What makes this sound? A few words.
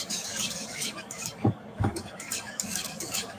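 whisk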